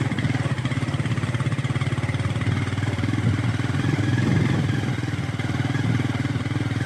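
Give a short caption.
A vehicle's engine running steadily while under way on a bumpy off-road track.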